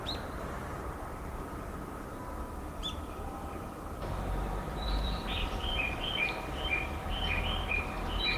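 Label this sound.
bird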